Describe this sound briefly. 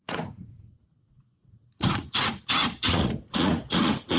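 Cordless drill with a hole saw starting a hole in a plastic kayak hull.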